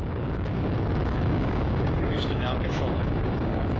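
Space Shuttle Atlantis's two solid rocket boosters and three main engines during ascent: a steady, deep rocket noise with no breaks.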